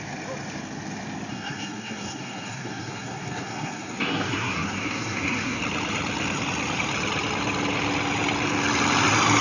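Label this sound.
motorboat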